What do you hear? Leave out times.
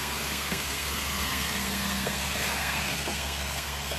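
Freshly washed minced meat sizzling in hot oil in a pot. It is stirred with a wooden spatula that knocks and scrapes against the pot now and then.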